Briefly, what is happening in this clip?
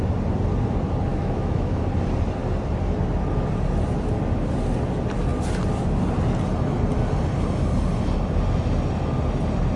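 Steady low engine rumble with a faint hum.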